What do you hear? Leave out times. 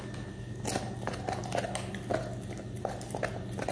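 Weimaraner gnawing a bone.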